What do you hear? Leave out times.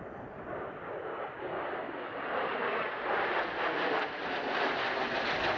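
Jet noise from a pair of F/A-18C Hornets, each with twin General Electric F404 turbofans, passing overhead in formation as they bank into the overhead break to land.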